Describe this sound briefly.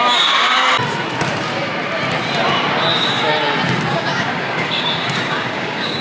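Volleyball play in a large sports hall.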